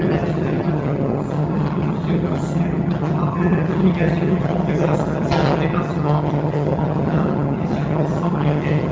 Allées Jean Jaurès, Toulouse, France - escalator noise
escalator noise, métal noise, footstep, voices
captation : Zoom H4n